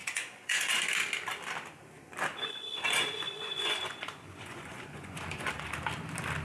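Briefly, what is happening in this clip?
Packaging crinkling and rustling in bursts as small metal garden hand tools are pulled out of it.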